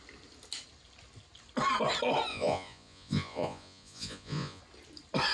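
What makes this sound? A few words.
cough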